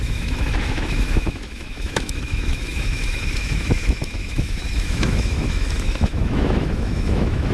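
Wind buffeting the microphone of a bike-mounted camera over the rumble of a mountain bike rolling fast down a dirt singletrack. A few sharp clicks cut through, about a third and halfway in.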